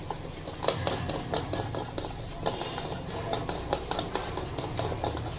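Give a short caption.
Whisk or spoon stirring frothy dhokla batter, just mixed with cooking soda, in a steel bowl: faint, irregular light clicks and soft scraping.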